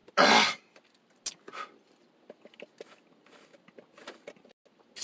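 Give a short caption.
A man sucking a frozen slush drink through a plastic straw, with scattered short clicks and sucking noises.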